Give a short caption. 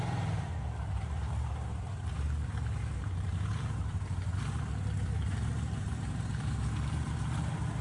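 Rock bouncer buggy engines running loud and low.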